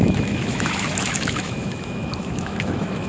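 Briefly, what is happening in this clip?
Wind buffeting the microphone in a low, steady rumble.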